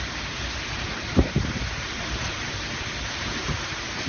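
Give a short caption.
Torrential tropical downpour driven by strong wind, a steady hiss of heavy rain with low gusting rumble underneath.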